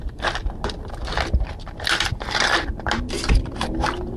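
Metal kitchen tongs clicking and scraping against crab-leg shells and the pot as the legs are shifted around, the shells crunching and knocking together in irregular bursts. One sharper knock about three and a half seconds in.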